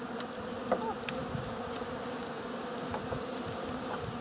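Honeybees from a package buzzing, a steady hum, with a few faint ticks.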